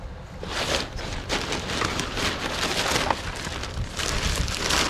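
Black plastic trash bag rustling and crinkling as it is handled and opened, starting about a second in.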